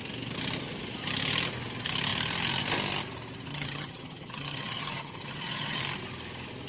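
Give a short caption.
Modified riding lawn mower engines running and revving unevenly, their pitch rising and falling.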